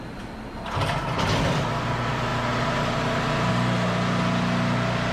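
Champion 4000-watt generator's 196cc engine running steadily, getting louder about half a second in. It is running smoothly after its clogged carburetor was cleaned.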